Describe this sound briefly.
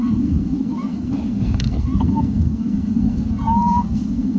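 Free-range chickens foraging, giving a few soft, scattered clucks over a steady low rumble.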